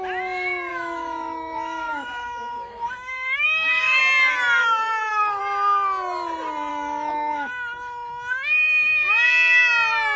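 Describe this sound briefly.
Cats yowling at each other in a standoff.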